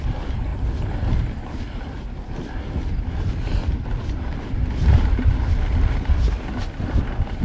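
Mountain bike riding noise: wind buffeting the microphone over tyres rolling on a dirt trail, with scattered short clicks and rattles from the bike. The rumble grows louder about halfway through.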